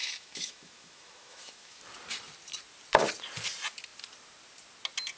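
Hands and tools working on a valve radio's metal chassis: a brief hiss of aerosol contact-cleaner spray at the start, then scattered clicks and knocks, the loudest one about three seconds in, and a few light ticks near the end.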